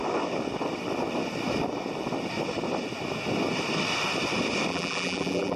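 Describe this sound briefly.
Wind buffeting the microphone over water rushing and splashing along the hull of a sailing yacht under way in a fresh breeze, a steady, gusty noise.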